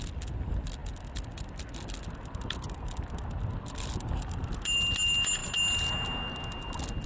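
Bicycle bell rung in a quick run of three or four dings about five seconds in, its ring dying away over about two seconds. Under it, a steady clicking and rattling of the bike rolling over a rough gravel track.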